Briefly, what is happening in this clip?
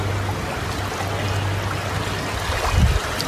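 River water running and lapping around the kayak, with a steady low hum and a few low thumps.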